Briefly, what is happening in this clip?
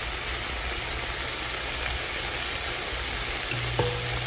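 Marinated lamb chops sizzling in hot butter in a frying pan, a steady frying hiss that slowly gets a little louder.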